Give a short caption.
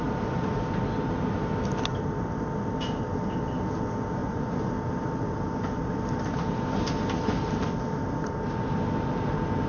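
Steady interior hum of a passenger train carriage: ventilation and onboard equipment running, with a constant high tone over an even low rumble.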